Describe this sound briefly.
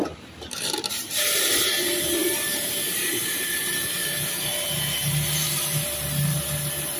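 Pressure washer jet spraying water onto a window-type air conditioner's metal casing and coils.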